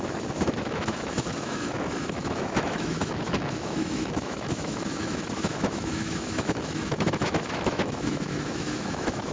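Outboard motor running at speed on an inflatable boat, under water rushing and splashing past the hull, with heavy wind buffeting on the microphone.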